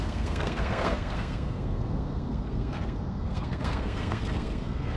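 Wind buffeting the microphone, a steady rough rumble, over the wash of water, with a few brief splashy bursts.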